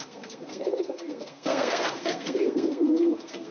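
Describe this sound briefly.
Pigeons cooing: low, throaty coos repeated over and over, sometimes overlapping.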